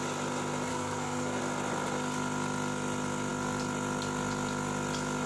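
Jura Impressa Z7 coffee machine running its switch-off rinse: the pump hums steadily while water runs through the coffee spouts. The sound cuts off suddenly near the end.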